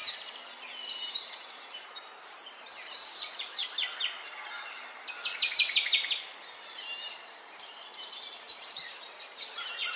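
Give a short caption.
A small songbird singing.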